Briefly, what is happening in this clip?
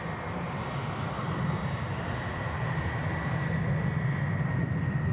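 Boeing 767-300's Rolls-Royce RB211 turbofans at takeoff power: a loud jet roar with a thin steady whine, swelling as the airliner rolls down the runway and climbs away.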